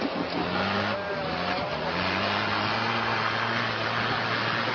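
Off-road 4x4 competition vehicle's engine running hard under load on a steep climb, its note dipping and climbing again about two seconds in, then held high.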